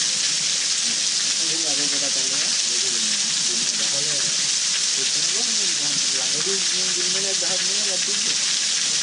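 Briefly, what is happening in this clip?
Steady hiss of a waterfall's water and spray falling onto rock.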